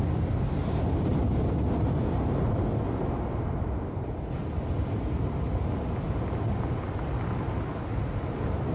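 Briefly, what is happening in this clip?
Sea waves at high tide breaking on a cobble beach and washing up over the rounded stones.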